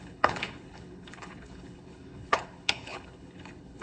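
A spoon stirring chicken and sliced tomatoes in a nonstick pan, with three sharp knocks of the spoon against the pan: one about half a second in and two close together near the three-second mark.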